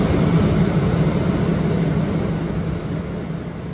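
Spray-paint booth noise: a loud, steady rumble of air with hiss above it, from the booth's airflow and the spray gun in use. It fades out gradually near the end.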